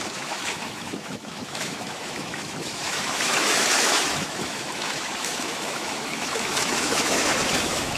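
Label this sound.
ferry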